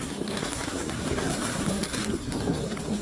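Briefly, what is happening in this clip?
Continuous rumble and rhythmic footfalls of travel at speed along a dirt track, behind two malamutes pulling in harness.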